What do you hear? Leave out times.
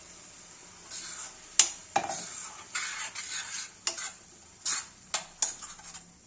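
A steel ladle stirring puréed spinach in a stainless steel kadhai, with a low sizzle from the pan.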